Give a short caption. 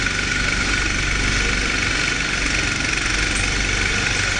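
Onboard sound of a go-kart engine running at racing speed, with the tyres squealing through corners.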